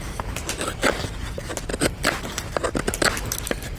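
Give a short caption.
Knife whittling a piece of split wood.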